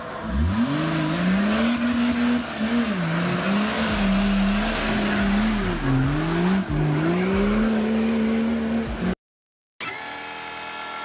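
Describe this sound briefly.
Lifted Jeep Wrangler's engine revving up and down over and over as it crawls over rough trail ground.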